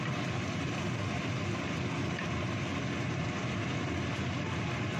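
Chicken in coconut-milk sauce simmering in a wok over a gas burner: a steady rumbling noise of flame and bubbling, with a couple of light taps of a wooden spatula against the pan as it is stirred.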